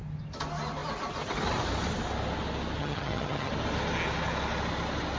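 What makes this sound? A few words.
truck engine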